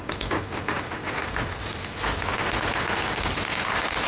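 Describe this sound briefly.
Raw prawn crackers (kerupuk) frying in hot oil in a pan.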